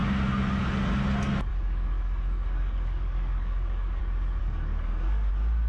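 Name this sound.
diesel engine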